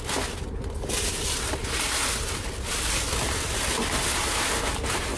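Tissue paper rustling and crinkling as it is stuffed into a paper gift bag, with a few sharp crackles.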